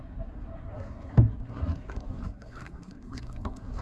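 Handling noise in a kayak: one loud, dull thump about one and a half seconds in, then scattered light clicks and taps.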